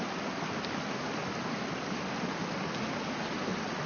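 Shallow muddy floodwater running and splashing across the ground in a steady stream: a faint, even rush of water.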